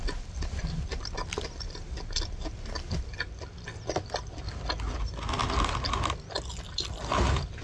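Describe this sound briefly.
A person chewing mouthfuls of a kebab wrap, with crunchy bites and the occasional crinkle of its paper wrapper.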